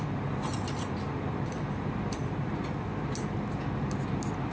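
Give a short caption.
Light, scattered clicks of a bamboo tea pick tapping and scraping against a porcelain gaiwan as it stirs the steeped tea leaves, over a steady low hiss.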